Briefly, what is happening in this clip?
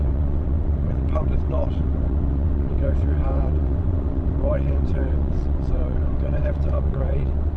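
A man talking over the steady low drone of a car cabin at road speed, the engine and tyre noise of the car being driven.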